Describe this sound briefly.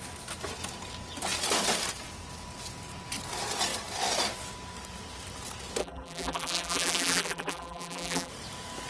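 Wrecked Canon photocopier being worked.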